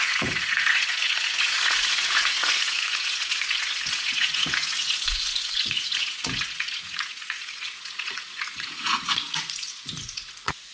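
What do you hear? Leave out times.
Hot oil sizzling steadily as floured mackerel and horse mackerel fillets shallow-fry in a frying pan, with a few light knocks.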